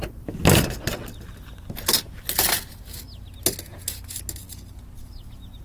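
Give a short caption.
Scattered clicks and knocks from a tape measure and PVC pipe being handled on a plastic folding table, about seven in all.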